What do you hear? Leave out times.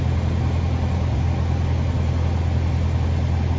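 Cessna 172's single piston engine and propeller droning steadily, heard inside the cabin.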